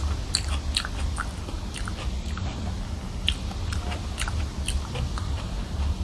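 A person chewing food close to the microphone: many short, irregular wet mouth clicks, over a faint steady low hum.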